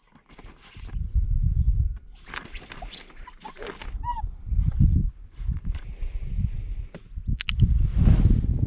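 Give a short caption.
Low rumble on the microphone that comes and goes.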